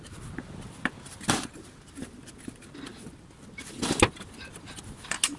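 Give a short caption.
A few scattered light taps and knocks as a wooden measuring stick and a marker are handled against a steel pail.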